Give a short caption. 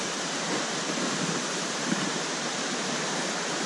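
Steady rush of river rapids.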